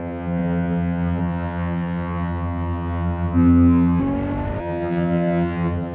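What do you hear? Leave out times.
2004 Infiniti G35 Coupe's 3.5-litre V6, fitted with an aftermarket throttle body and exhaust, heard from inside the cabin under hard acceleration.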